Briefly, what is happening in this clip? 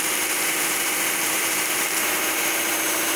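Automatic curtain blind-stitching sewing table with a MAIER sewing head running at a constant speed, sewing a blind-stitch hem along curtain fabric; an even, unchanging machine noise with a steady tone in it.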